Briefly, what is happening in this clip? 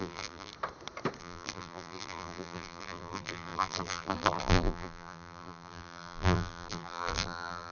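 Knocks, clicks and rustles as people climb into a car.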